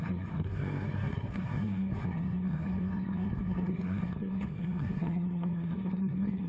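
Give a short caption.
Race car engine running hard on a dirt track, heard loud from inside the stripped, roll-caged cockpit. The revs rise and fall as the car is driven through the course.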